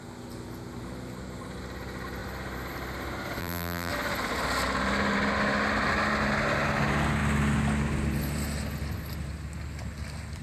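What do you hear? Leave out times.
An engine passing by.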